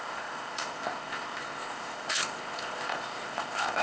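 A few sharp clicks over a steady low hiss: one about a second in, a double one after about two and a half seconds, and fainter ones near the end.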